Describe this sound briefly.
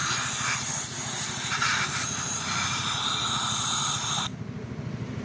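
Compressed air hissing from a blow gun aimed into a plastic fuel pump housing, blowing dirt out of its holes.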